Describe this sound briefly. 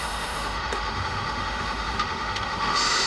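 Simulated diesel truck engine idling steadily from a radio-controlled model truck's sound unit, with short air-brake hisses a few times.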